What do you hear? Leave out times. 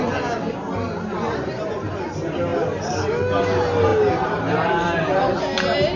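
Many people talking at once in a busy restaurant dining room, a steady babble of overlapping conversations.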